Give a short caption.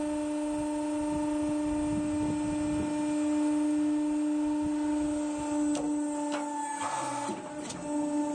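Hydraulic press running with a steady mechanical hum while its ram squashes a roll of blue plastic twine.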